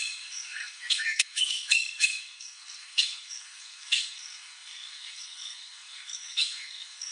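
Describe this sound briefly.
Wild birds calling in short, sharp, high notes.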